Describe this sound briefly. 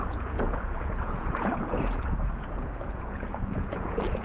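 Water splashing and lapping around a sea kayak as it is paddled, with irregular paddle splashes throughout.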